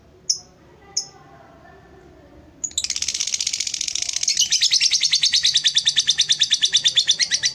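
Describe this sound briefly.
Fischer's lovebird calling.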